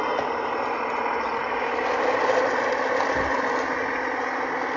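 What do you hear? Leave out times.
1/14 scale Kabolite K988 RC wheel loader running steadily.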